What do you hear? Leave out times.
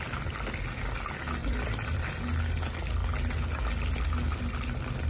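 Hot oil sizzling and crackling steadily in a frying pan as pieces of food are deep-fried and turned with a fork.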